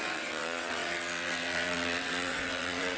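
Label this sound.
vehicle engine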